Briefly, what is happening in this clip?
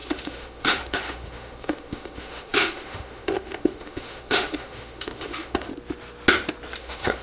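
End-cutting nippers pulling nails out of a boot's leather heel base.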